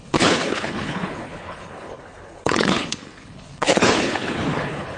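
War Pony 500 g firework cake firing: three loud bangs, about a third of a second in, near three seconds and near four seconds, each fading away over a second or so.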